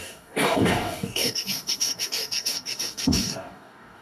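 A man coughing: one loud cough about half a second in, then a quick run of short, evenly spaced sounds, and another cough near the end.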